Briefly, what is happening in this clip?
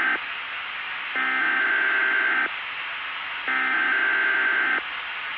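Emergency Alert System SAME header tones.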